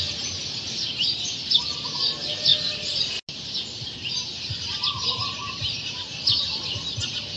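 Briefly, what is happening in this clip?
Many small birds chirping continuously in the background.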